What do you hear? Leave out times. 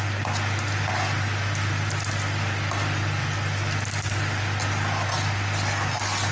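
A steady low hum throughout, with scattered light clicks and scrapes of a ladle stirring in a metal cooking pot of simmering bilo-bilo.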